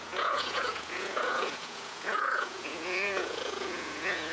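A French bulldog and a Chihuahua puppy growling in play while tugging on a toy: a string of short growls and grunts, with a longer wavering growl about three seconds in.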